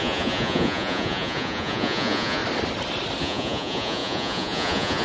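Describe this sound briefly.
Surf washing onto a sand beach, with wind buffeting the microphone in a steady rushing noise.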